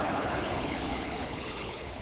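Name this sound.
freight train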